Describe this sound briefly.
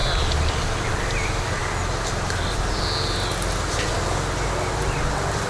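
Birds calling.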